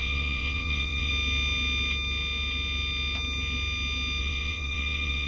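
Small speaker driven by an MH-M38 Bluetooth amplifier module, putting out a steady electrical hum and buzz with a thin high whine while no audio is playing: the module's idle noise, called bothersome.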